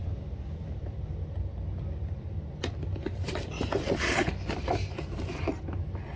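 An action figure's cardboard box with a clear plastic window being handled and turned over in the hands: a sharp click about two and a half seconds in, then a second or so of rustling and scraping of the packaging.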